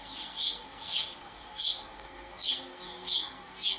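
A small bird chirping over and over, about seven short high chirps, roughly one every two-thirds of a second.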